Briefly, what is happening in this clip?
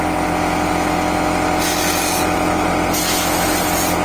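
Porter-Cable pancake air compressor running steadily.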